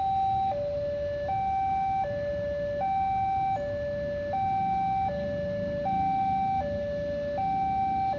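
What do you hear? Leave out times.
Railway level-crossing warning alarm sounding a steady two-tone signal that alternates evenly between a higher and a lower pitch. Underneath it is the low rumble of a passenger train passing on the rails.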